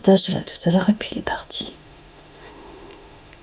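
A woman's voice speaking softly in short, unclear bits with whispered hissing sounds for about two seconds, then near silence.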